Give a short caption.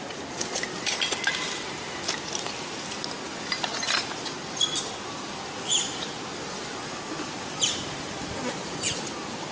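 Outdoor ambience: a steady buzzing haze, like flies or insects.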